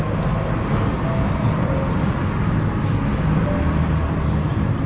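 Outdoor city-street ambience: a steady low rumble of distant traffic.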